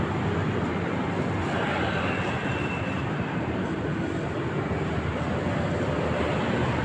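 Steady urban street background noise: a continuous low rumble and hiss with no distinct events.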